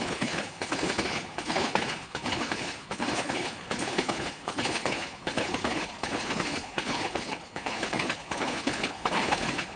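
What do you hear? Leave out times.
Freight train passing close by: a WAG-9 electric locomotive goes past with a steady tone that drops in pitch as it passes.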